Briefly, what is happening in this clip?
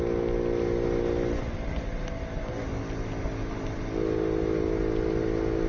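Jawa Betka 50 moped's small 50 cc two-stroke engine running steadily under way, heard from the handlebars with wind rush on the microphone.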